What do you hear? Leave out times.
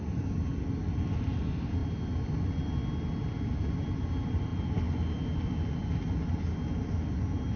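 Steady low rumble of an Airbus A330's engines and airflow heard inside the cabin during the landing.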